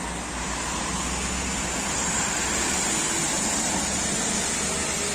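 Articulated MAZ diesel city bus driving past close by: engine running and tyres on the road, the engine note rising a little in the second half as it picks up speed.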